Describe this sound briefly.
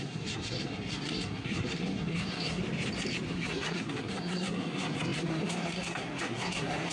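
Steam-hauled trains passing. First a steam locomotive and its coaches approach and run by with wheel clatter, growing louder.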